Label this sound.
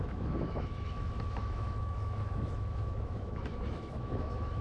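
boat engine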